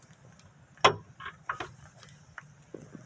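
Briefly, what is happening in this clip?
ACDelco two-ton hydraulic floor jack being pumped by its handle while it lifts the rear axle of a truck.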